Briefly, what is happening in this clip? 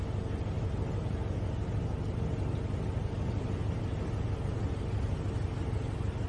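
Floodwater rushing down a street: a deep, steady roar of fast, heavy flow that does not let up.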